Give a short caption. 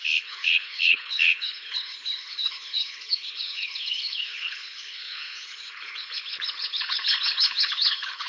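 Many songbirds chirping and trilling together, with short repeated notes and fast trills.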